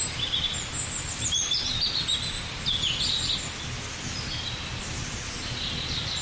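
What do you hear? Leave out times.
Birds chirping and singing.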